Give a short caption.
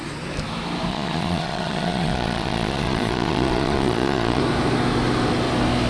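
Chevrolet Silverado pickup's engine running as the truck pulls up and idles.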